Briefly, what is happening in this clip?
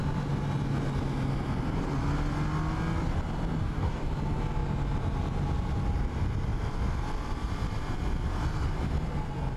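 Triumph Trident 660's inline three-cylinder engine running under way.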